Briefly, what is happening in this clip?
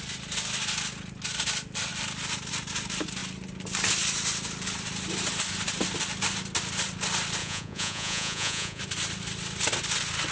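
Aluminium foil crinkling and rustling as it is folded up around a salmon fillet into a parcel.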